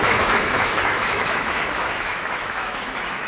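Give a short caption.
Concert audience applauding steadily just after the final chord of a string orchestra piece.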